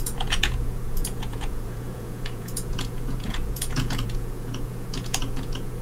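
Computer keyboard keys pressed in short, irregularly spaced clicks, single keystrokes rather than continuous typing.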